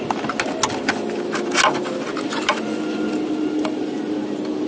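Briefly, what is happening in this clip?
Scattered metallic clicks, clinks and knocks of hand tools and hose clamps as a Duramax intercooler charge pipe is worked loose and pulled off.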